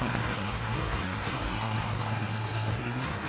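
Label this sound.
engine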